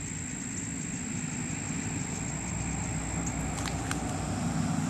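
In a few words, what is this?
car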